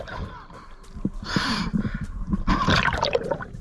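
Water sloshing and bubbling against an underwater action camera, with a steady low rumble and two short rushing bursts of bubbles, about a second and a half and three seconds in.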